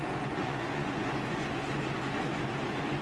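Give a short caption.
Dubai Metro train running, heard from inside the car.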